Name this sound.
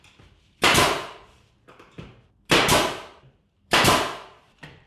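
nail gun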